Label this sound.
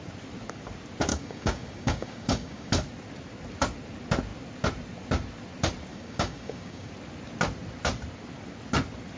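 hand tool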